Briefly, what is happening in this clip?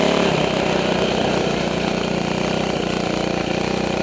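2006 Yamaha YZ450F dirt bike's four-stroke single-cylinder engine being ridden, its note rising and falling with the throttle.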